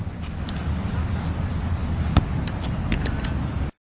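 A soccer ball kicked on grass: a sharp thud right at the start and another about two and a half seconds in, over a steady low outdoor rumble. The sound cuts off abruptly just before the end.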